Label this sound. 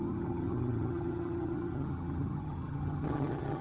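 motorcycle exhaust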